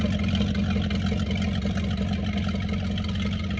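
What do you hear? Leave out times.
MerCruiser 5.0 V8 sterndrive of a 1999 Crownline 225 BR bowrider running at low speed, its exhaust let out through the hull, growing steadily fainter.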